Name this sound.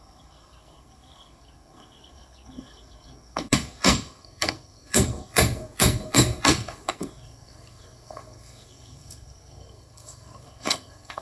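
hand tool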